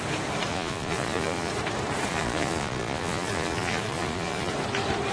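WT-620GS wrap-around labeling machine running: a steady mechanical running noise from its conveyor and label feed, with a few faint clicks.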